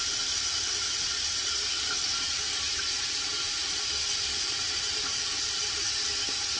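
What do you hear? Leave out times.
Shower water running steadily: an even, unbroken hiss of spray.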